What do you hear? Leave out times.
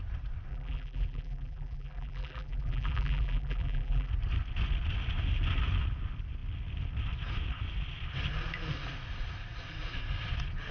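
Wind buffeting the helmet camera microphone: a gusty low rumble that rises and falls, with a thinner hiss above it.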